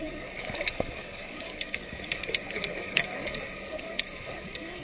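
Muffled underwater noise picked up by a camera held underwater: a steady low wash with scattered faint clicks and crackles.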